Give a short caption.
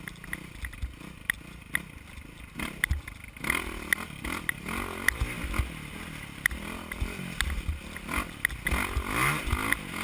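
Dirt bike engine running hard, revving up and down while the rider crosses rough desert ground, with frequent low thumps and knocks from the bumps, heard from a helmet-mounted camera.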